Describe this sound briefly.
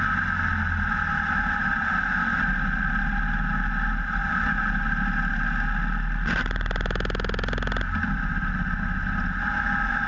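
Cruiser motorcycle running steadily at road speed, its engine hum mixed with wind and road noise.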